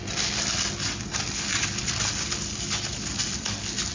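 Plastic cling film crinkling in quick irregular crackles as hands fold and press it tightly around a block of mozzarella cheese.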